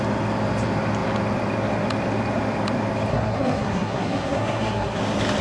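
Small work tug's engine running with a steady low hum as it moves along the river, with two brief clicks a little after one and a half and two and a half seconds in.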